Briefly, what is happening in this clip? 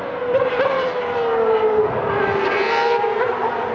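Dallara IndyCar IR-05 open-wheel racing car's engine running hard on track, its pitch climbing and dropping with the revs and gear changes across several short passes cut together.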